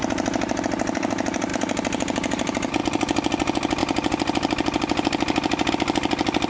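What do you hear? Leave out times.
Small diesel engine running steadily, driving a tubewell pump, with an even rapid beat.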